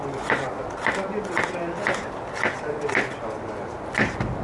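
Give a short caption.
Kitchen knife slicing a red bell pepper on a wooden cutting board.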